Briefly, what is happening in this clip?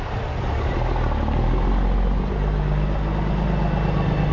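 Heavy wrecker's diesel engine running as it maneuvers.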